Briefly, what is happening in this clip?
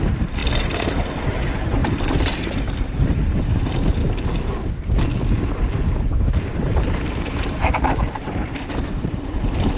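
Wind rumbling on the camera microphone as a mountain bike rolls fast down a dirt and gravel trail, with tyre crunch and frequent rattles and knocks from the bike over bumps.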